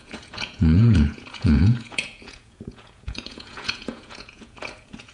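A person chewing a mouthful of soft steamed bun with vegetable filling: small, faint mouth clicks throughout. Around a second in there are two short, louder hummed "mm" sounds with the mouth closed.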